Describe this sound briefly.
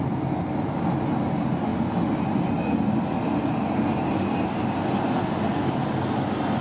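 Rome Metro Line C train running at speed through a tunnel, heard from inside the front car: a steady rolling noise of wheels on rail, unbroken throughout.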